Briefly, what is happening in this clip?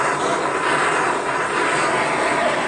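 Handheld propane torch burning with a steady hissing flame, played over graphite molds to preheat them and drive off any moisture before molten copper is poured.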